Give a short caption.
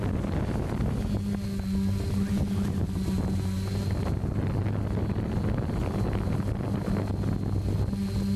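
A camera drone's own motors and propellers humming steadily through its onboard microphone, with a thin high whine over a low hum, and wind rushing on the microphone.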